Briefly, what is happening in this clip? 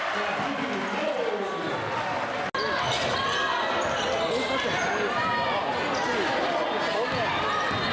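Live high school basketball game in a gym: a ball dribbling on the hardwood court, sneakers squeaking, and spectators talking and shouting, with the echo of a large hall.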